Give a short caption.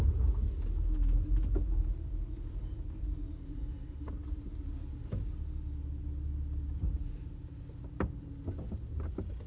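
A car's engine and road rumble heard from inside the cabin as it drives slowly and pulls into a garage.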